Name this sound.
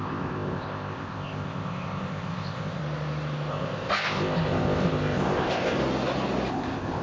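vehicle engine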